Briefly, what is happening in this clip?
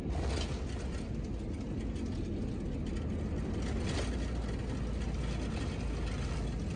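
Airbus A320neo landing, heard from inside the cabin.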